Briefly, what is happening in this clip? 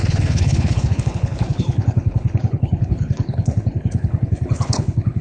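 A small step-through motorcycle's engine running close by with a rapid, even putter.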